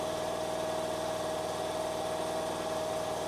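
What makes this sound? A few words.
lawn mower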